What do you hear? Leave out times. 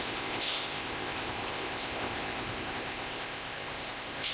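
High-pressure hull-blasting gear running steadily: a heavy engine drone under the loud, even hiss of the spray jet on the steel hull, with short louder hisses now and then.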